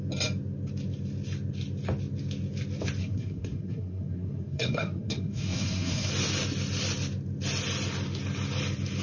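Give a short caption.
Dishes and kitchen utensils clinking and knocking in scattered strikes.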